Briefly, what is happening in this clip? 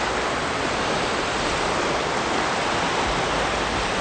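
Small waves breaking and washing through the shallow surf, a steady rush.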